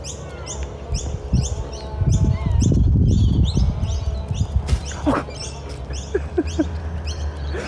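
Bird chirping over and over, a short high falling note about three times a second, with a few lower falling calls in the second half. A low rumble swells and fades about two and a half seconds in.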